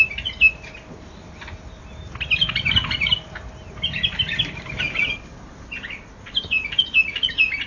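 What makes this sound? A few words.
birds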